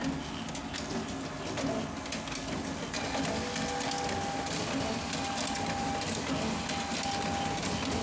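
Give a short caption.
Xerox WorkCentre 232 copier running with its front door open: a continuous mechanical whir dense with quick clicks and rattles.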